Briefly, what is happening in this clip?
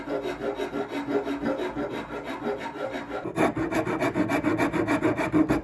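A hand tool with a thin metal shank worked back and forth through a clamped wooden block, scraping and cutting the wood.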